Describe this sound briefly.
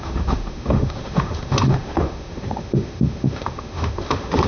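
Irregular light clicks, taps and rubbing as a borescope camera lead is pushed by hand through an electrical box opening and up into a wall cavity.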